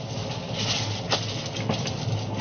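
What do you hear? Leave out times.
Plastic wrapping crinkling in stretches as it is handled, with short pauses, over the steady low rumble of the train running.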